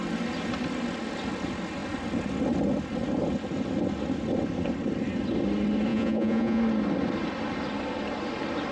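A motor vehicle's engine hum with a steady low tone, swelling louder about five and a half to six and a half seconds in as a vehicle draws close.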